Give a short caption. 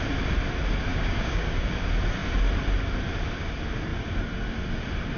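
Snowmobile running along a snow trail, heard from on board.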